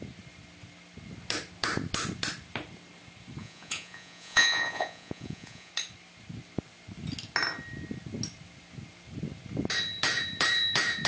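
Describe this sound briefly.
Hammer tapping on the metal parts of a tractor starter motor: sharp metallic knocks with a ringing tone.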